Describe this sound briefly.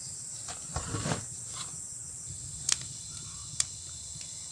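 Steady high-pitched chirring of insects such as crickets, with irregular sharp snaps and clicks as fern shoots are handled and broken by hand.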